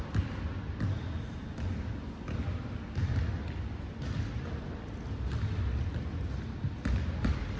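Basketball bouncing on a hardwood gym floor during a pickup game, with irregular knocks about once or twice a second over the low scuffle of several players' footsteps in a large gym.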